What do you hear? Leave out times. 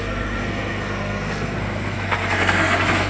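Caterpillar 305 mini excavator's diesel engine running steadily while the arm, blade and tracks are worked, with several short bursts of hissing, clattering noise over it.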